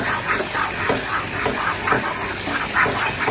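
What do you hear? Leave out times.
Milk sizzling and bubbling in a hot butter-and-flour roux in a nonstick pan.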